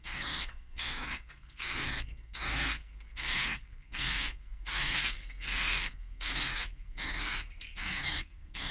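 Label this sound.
spray can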